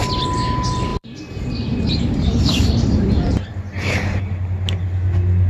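A steady high-pitched beep lasting about a second that cuts off abruptly, followed by quiet outdoor background with a few faint bird chirps. About halfway through, a low steady hum comes in.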